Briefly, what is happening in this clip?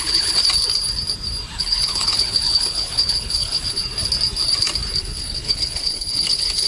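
Fishing reel being cranked to bring in a hooked fish.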